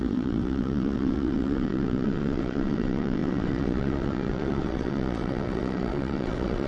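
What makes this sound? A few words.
freight train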